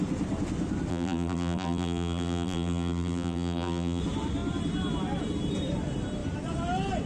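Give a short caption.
Busy street ambience: crowd chatter over a running vehicle engine, with a few sharp knocks.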